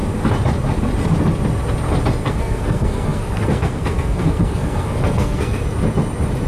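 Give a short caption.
Toyama Chiho Railway 10020 series resistance-controlled electric train, on ex-Eidan 3000 series running gear, running between stations as heard from inside the car. The wheels clatter over rail joints under a steady rumble, with a thin whine that rises slowly in pitch.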